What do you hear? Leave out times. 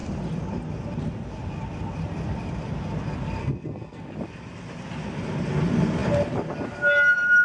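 Heritage electric tram running past on its rails with a steady low rumble.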